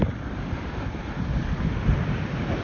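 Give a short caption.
Rough, hurricane-driven water churning and splashing against a wooden bulkhead and pier pilings, with gusty wind buffeting the microphone.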